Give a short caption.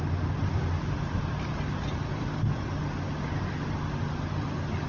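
Steady low mechanical hum.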